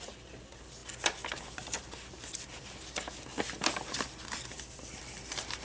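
Paper rustling and crinkling as hands unfold and fold back flaps of eco-dyed paper in a handmade journal, in scattered short rustles and light ticks.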